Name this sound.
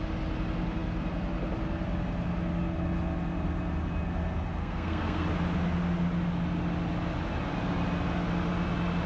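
tractor engine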